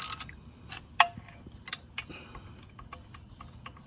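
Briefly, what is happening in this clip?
Socket ratchet wrench clicking in quick runs as it tightens the exhaust header flange fasteners.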